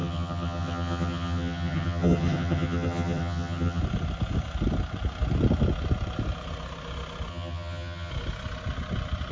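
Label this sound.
tractor engine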